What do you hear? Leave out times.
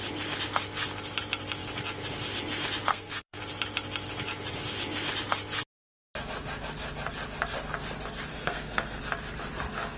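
Pencil scratching and rubbing across paper in quick strokes, over a faint steady hum.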